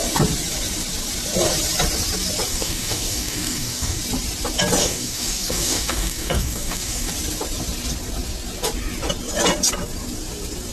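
Steel spatula stirring and scraping green banana and potato pieces around a kadai as they fry nearly dry, with a faint steady sizzle underneath. Occasional sharper scrapes and knocks of the spatula against the pan, a pair of them near the end.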